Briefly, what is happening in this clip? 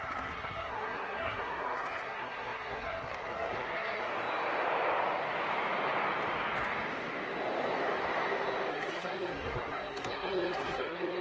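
Boeing 767 jet airliner landing and rolling out, its jet engines making a broad, steady noise.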